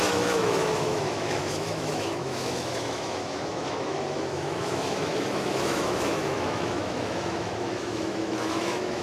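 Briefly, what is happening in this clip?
Winged dirt-track sprint cars' V8 engines running at racing speed, their pitch rising and falling in waves as they rev down the straights and lift through the turns.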